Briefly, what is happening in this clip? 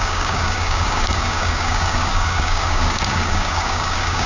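Steady background noise: an even hiss over a low hum.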